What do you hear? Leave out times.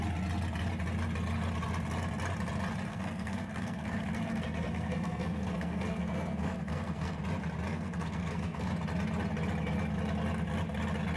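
Chevrolet Chevelle SS's V8 engine held at high revs through a long burnout, its rear tires spinning on concrete and smoking. The engine note is loud and steady, with no let-up.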